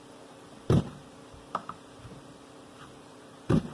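Two short knocks of a plastic Speedstacks stackmat timer being handled on a wooden desk, about a second in and again near the end, with a couple of faint ticks between.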